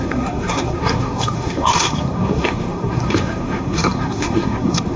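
Chewing and wet mouth sounds of people eating rice and crispy pork by hand, with a louder crunchy bite about two seconds in.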